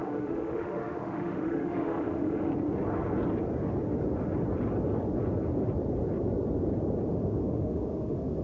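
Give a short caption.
Rockwell B-1B bomber's four jet engines as it flies low past, a continuous jet rumble and hiss.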